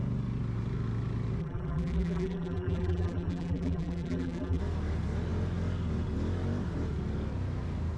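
Can-Am Renegade 1000 ATV's V-twin engine running under load while the quad wades through water. The revs are steady at first, then rise and fall for several seconds, over a constant rushing of churned water.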